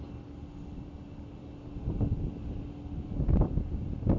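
Wind buffeting the microphone in gusts, with three louder rumbles about two, three and a half and four and a quarter seconds in, over a steady distant hum.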